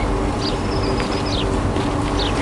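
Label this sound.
bird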